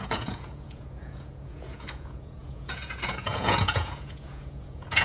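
A few scattered scrapes and clinks of hard objects being handled against the metal rim and masonry of a firebox's cauldron opening, with a low steady hum underneath. The busiest run of clinks comes two and a half to three and a half seconds in, and a single sharper one follows near the end.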